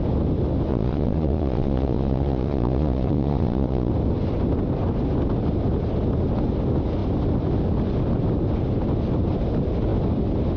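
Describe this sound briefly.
Car driving: a steady low rumble of road and wind noise.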